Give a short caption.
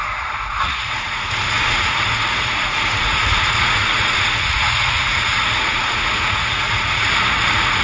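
Snowboard sliding over groomed, hard-packed snow.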